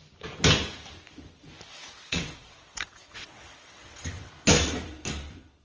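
Sheet-metal door of a home electrical breaker panel being unlatched and swung open: a series of clicks and knocks, the loudest about half a second in and again near the end.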